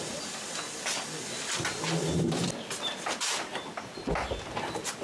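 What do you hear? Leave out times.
Scattered knocks and clicks, like things being handled in a small room.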